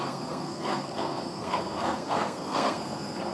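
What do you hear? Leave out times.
Small handheld torch hissing steadily over wet acrylic paint, with many small crackles, to pop bubbles and bring up cells in the pour.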